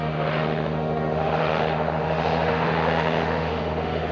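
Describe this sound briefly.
Piston engines and propellers of First World War fighter biplanes flying by one after another.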